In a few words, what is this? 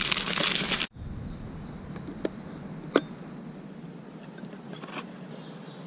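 paper packet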